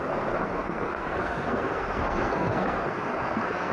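Strong wind blowing across the microphone: a steady rushing noise with no speech.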